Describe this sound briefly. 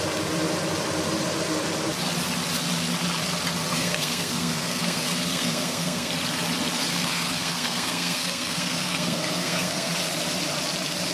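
Steady hiss of fish grilling over a gas-fired grill, with a continuous low hum under it.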